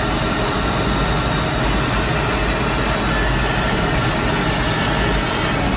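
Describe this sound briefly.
LPKF ProtoMat S63 PCB milling machine running behind its closed hood: a steady hiss.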